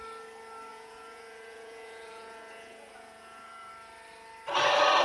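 Steady hum of baling-plant machinery with several constant tones, and a loud, short rushing burst about four and a half seconds in that lasts under a second.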